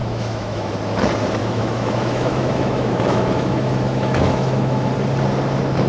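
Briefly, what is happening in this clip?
Twin outboard engines of a center-console boat running hard through rough inlet swells: a steady low drone, broken by several sharp thumps as the hull slaps down on the waves.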